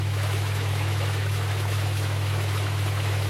Berlin, Gardens of the Wrorld - fountain with a drone
a fountain that besides splashes of water makes a drone. probably coming from the pump.
Berlin, Germany, 30 August 2013, ~14:00